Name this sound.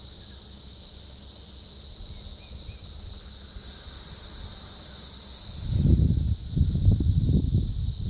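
insects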